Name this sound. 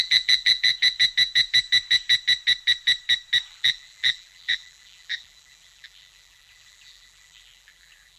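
animal call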